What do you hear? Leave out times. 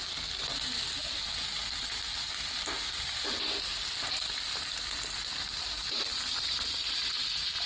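Fish frying in hot oil in a cast-iron skillet: a steady sizzle with scattered sharp pops and crackles.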